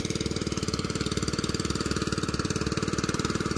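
Engine of a water pump draining a pond, running steadily with an even, rapid beat.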